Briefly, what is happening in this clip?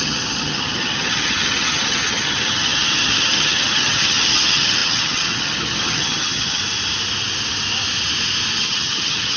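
Helicopter running close by: a dense, steady rush of engine and rotor noise, with a thin whine rising slowly in pitch.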